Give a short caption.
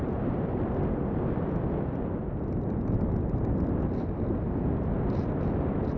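Steady rush of air over a camera mounted on a radio-controlled model glider in flight, with faint high ticks and rattles now and then.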